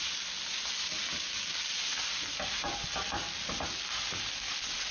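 Cooked rice and chopped herbs sizzling steadily in a frying pan while a plastic spatula stirs and scrapes them, with irregular clicks and scrapes against the pan.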